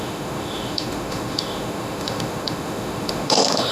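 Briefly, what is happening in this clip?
Small clicks and rustles of hands handling a tape-wrapped LED microlight.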